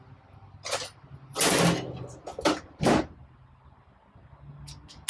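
Handling noises as a tube of silicone sealant is cut open and readied: a few short, irregular scrapes and knocks, the loudest a scrape just under two seconds in and a sharp knock a little after three seconds, with another near the end.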